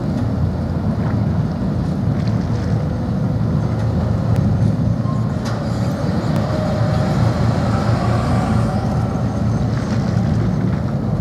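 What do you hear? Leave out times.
A steady low rumble.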